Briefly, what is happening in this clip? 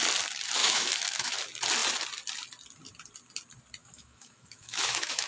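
Thin plastic packaging crinkling as it is handled and unwrapped, in three spells with short quiet pauses between.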